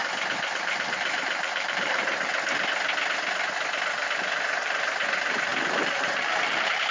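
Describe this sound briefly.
John Deere compact loader tractor's diesel engine idling steadily.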